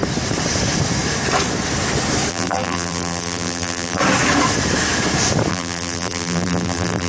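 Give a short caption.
Takeuchi TB290 excavator running steadily as it digs, its diesel engine and hydraulics making a continuous heavy mechanical din.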